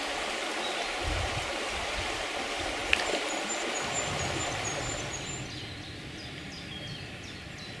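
River water running, a steady rushing noise, with one sharp click about three seconds in. About five seconds in the water sound drops away to quieter riverside ambience, with a small bird singing short, high, repeated notes.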